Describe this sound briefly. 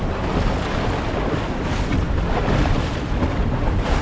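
Wind buffeting the microphone over water rushing and splashing past the hull of a small sailing dinghy under way in a fresh breeze.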